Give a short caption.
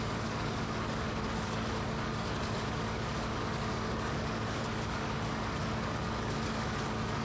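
Case 830 tractor running an 8-foot silage bagger through its PTO, loaded with chopped corn silage fed in by a chain conveyor from a self-unloading wagon: a loud, steady machinery drone with a constant hum.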